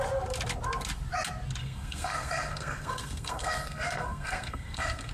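Chickens clucking and calling in the background in a run of short repeated calls. Sharp clicks of hard plastic dash trim being handled and pressed into place come through as well, the loudest about one and a half seconds in.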